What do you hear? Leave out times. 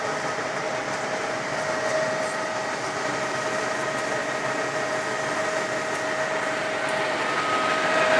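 Skoda SD160 heavy-duty lathe running while it turns a steel shaft: a steady machine hum and whine carrying several steady tones.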